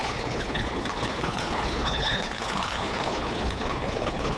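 Badminton rally: sharp, irregular racket-on-shuttlecock hits and a few short shoe squeaks on the court mat, over a steady hum of hall and crowd noise.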